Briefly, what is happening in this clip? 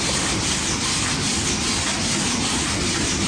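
Small electric motors and gears of a walking model helicopter whirring steadily as it steps along on its mechanical legs.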